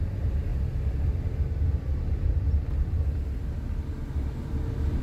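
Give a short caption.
Truck engine running steadily under way.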